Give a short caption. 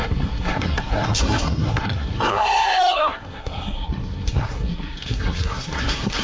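A horse galloping downhill over dry ground, with heavy wind rushing on the microphone.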